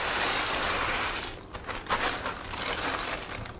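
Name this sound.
pouring salt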